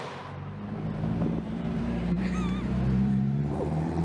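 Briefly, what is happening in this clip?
Mercedes-Benz C63 AMG's naturally aspirated 6.2-litre V8, loud, revved and accelerating in a series of rising and falling surges.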